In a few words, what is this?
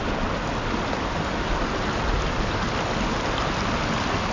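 stream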